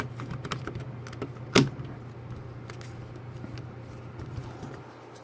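Small plastic clicks and taps as a hand handles and presses on a PinePhone's snap-on plastic back cover, with one sharper click about two seconds in. A low steady hum runs underneath and stops about five seconds in.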